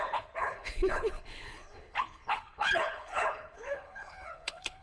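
A group of dogs barking in short, repeated barks, then a high, wavering dog whine from about four seconds in. Three sharp clicks come near the end.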